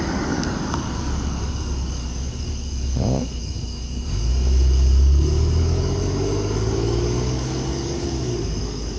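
A police patrol car driving away: its engine and tyres run with a low rumble that swells about five seconds in, then the engine note glides up and down as it pulls off. Crickets trill steadily in the background.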